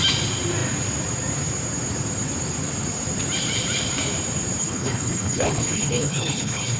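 Steady high-pitched insect drone in the trees, with a few short chirps near the start and again about halfway through.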